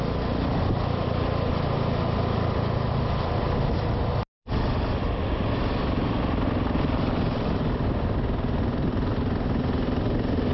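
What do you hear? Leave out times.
Motorcycle engine running under way.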